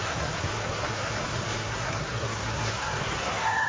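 Engines of a Scammell heavy truck and Fordson Major tractors running under load, straining against each other in a tug-of-war pull, a steady low rumble.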